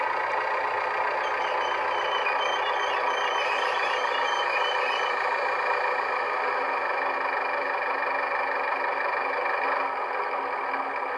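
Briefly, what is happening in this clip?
LokSound 5 DCC sound decoder in a Heljan OO gauge AEC railcar model, playing the railcar's diesel engine sound through the model's speaker.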